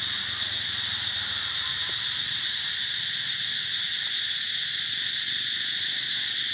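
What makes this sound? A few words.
insects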